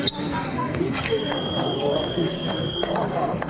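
Electric fencing scoring machine giving a steady high beep for about two seconds, starting about half a second in, the signal that a touch has landed. Background voices and sharp clicks of footwork and blades run under it.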